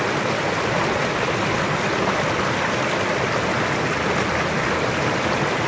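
Shallow mountain stream running over rocks and small riffles: a steady rush of water.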